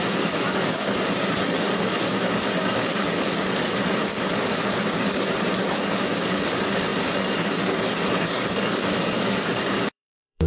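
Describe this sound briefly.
JR-CJ-210 pocket tissue folding machine running with a steady mechanical hum and a faint high tone.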